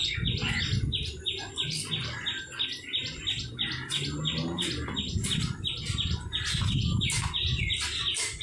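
Small birds chirping, faint and continuous: a rapid run of short, high chirps, several a second.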